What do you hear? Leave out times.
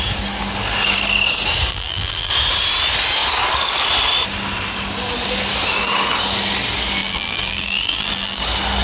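Electric 1/10-scale RC rally cars driving on tarmac: motor whines that rise and fall in pitch again and again as they speed up and slow down, with tyre noise swelling as a car passes close by.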